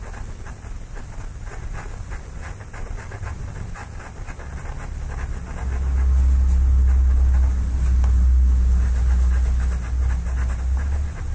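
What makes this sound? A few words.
pencil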